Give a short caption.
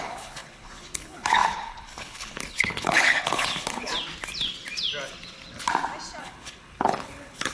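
Pickleball play on an outdoor hard court: repeated sharp pops of paddles striking the plastic ball and the ball bouncing on the court, at irregular intervals, with players' footsteps and indistinct voices.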